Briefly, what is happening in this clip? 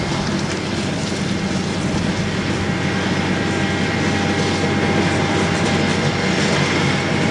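Dewulf RA3060 self-propelled potato harvester, driven by its 310 hp Deutz six-cylinder diesel, working alongside a Massey Ferguson tractor.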